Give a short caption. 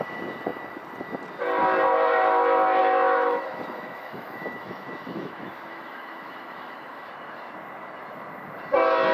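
Diesel locomotive multi-chime air horn sounding four blasts: long, long, short, long. This is the standard grade-crossing signal. A low rumble of the train runs between the blasts.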